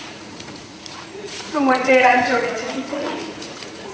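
A woman's voice reciting a line of Odia verse in a single phrase about halfway through, with a quieter stretch before it and a faint steady low hum underneath.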